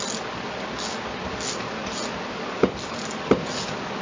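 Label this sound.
ratchet wrench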